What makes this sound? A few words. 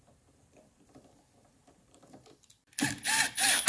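cordless drill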